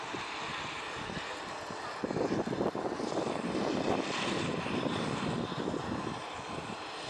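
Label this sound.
aircraft engine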